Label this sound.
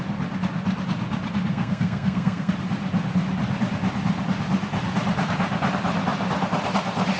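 steam locomotive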